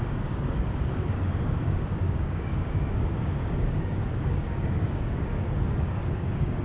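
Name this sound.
traffic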